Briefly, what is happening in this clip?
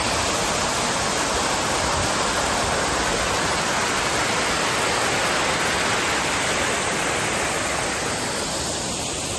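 Waterfall of a snow-banked stream: water tumbling over rocks in churning whitewater, a steady, full rush of noise.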